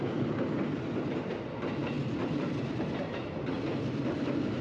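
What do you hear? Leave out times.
A KRL JR 203 series electric commuter train runs past close by, its wheels clacking over the rails.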